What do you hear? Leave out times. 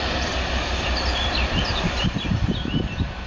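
British Rail Class 56 diesel locomotive's Ruston-Paxman V16 engine running as the light engine draws away along the track.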